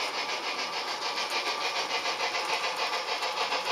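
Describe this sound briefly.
Bachmann EM-1 HO-scale model articulated steam locomotive running with its onboard sound, a steady rhythmic steam chuff over the running noise of the train on the track.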